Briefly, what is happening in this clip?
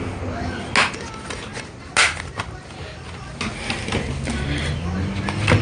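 Plastic DVD cases being handled: a few sharp clicks and taps.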